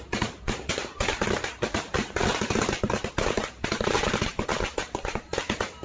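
Firecrackers going off in a rapid, continuous run of sharp bangs, several a second.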